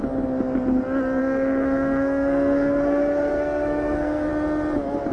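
2004 Honda CBR600RR's inline-four engine running through a LeoVince slip-on muffler with no catalytic converter. It holds a steady, slowly rising note under way, then the note drops about five seconds in, with a few short crackles.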